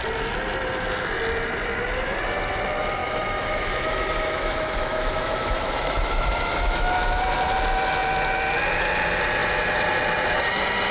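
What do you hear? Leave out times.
Electric motor and gear whine of a 1/10-scale Boom Racing BRX02 Land Rover Series 3 RC crawler, rising and falling in pitch with the throttle.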